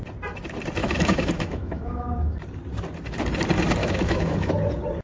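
Sewing machine stitching a seam through fabric: a rapid mechanical clatter in two runs, with a brief slowdown between them around two and a half seconds in, stopping just before the end.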